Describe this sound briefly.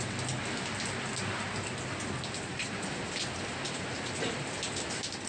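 Heavy rain falling steadily, a constant hiss full of separate drop ticks on wet concrete and corrugated roofing sheets.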